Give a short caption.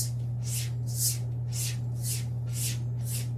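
Gold Dollar straight razor being stropped on an English bridle leather strop.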